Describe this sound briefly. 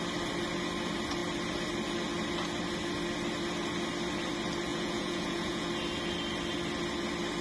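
A large vehicle engine idling steadily: a constant low hum with an even hiss over it.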